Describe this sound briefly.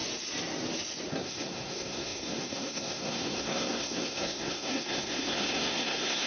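Four-spindle CNC wood carving router running and cutting into a board: a steady high spindle whine with several held tones over cutting noise.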